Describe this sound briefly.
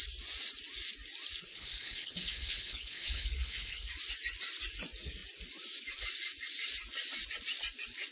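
Swiftlets twittering.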